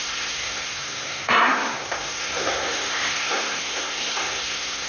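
Minced meat and tomato puree sizzling in a hot frying pan while a plastic spatula stirs and scrapes through it. A sharp knock about one and a half seconds in sets off a louder burst of sizzling, and the sound cuts off suddenly near the end.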